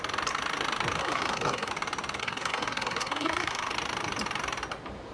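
Sailing winch turning under load, its pawls clicking in a rapid, steady rattle over a dense mechanical background; the clicking stops about five seconds in.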